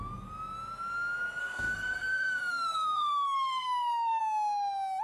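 Emergency vehicle's siren wailing: the pitch rises, falls slowly, then sweeps up again near the end. Low rumbling bursts come just after the start and about one and a half seconds in.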